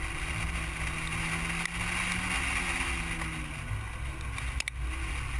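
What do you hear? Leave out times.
Toyota Corolla GT-S engine driven hard through an autocross course. Its pitch rises several times as it accelerates and falls back as it lifts off and brakes for the cones. This is heard through heavy wind and tyre noise at a camera mounted low beside the front wheel, with occasional short knocks.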